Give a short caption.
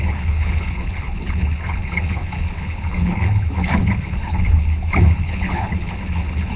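Water rushing and slapping along the hull of a Challenger trimaran under sail, over a steady low rumble of wind and water on the camera housing. Short louder splashes break through now and then.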